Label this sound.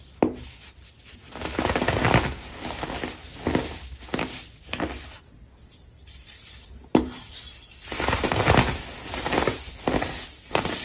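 baking soda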